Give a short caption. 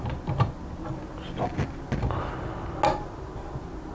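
Tools and small objects being handled on a work surface: a string of irregular light clicks and taps.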